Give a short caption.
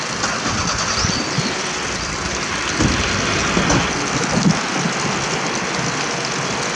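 Small birds chirping: many short, high chirps, often in quick runs, over a steady background hiss.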